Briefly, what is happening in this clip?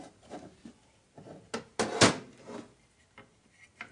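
Metal parts and tools handled on a metal workbench: scattered knocks and clunks.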